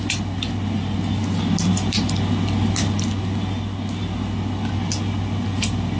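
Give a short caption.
Hands working at tough toy packaging, trying to tear it open: a few scattered sharp clicks and crackles over a faint steady hum.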